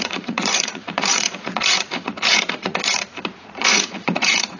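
Socket ratchet clicking in quick back-and-forth strokes, about two a second, tightening a 10 mm nut onto a bolt.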